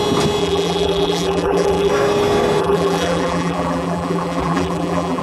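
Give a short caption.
Tram running along the rails with a steady low rumble and a few clicks from the track.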